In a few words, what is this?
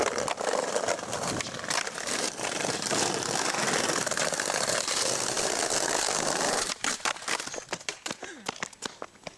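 skateboard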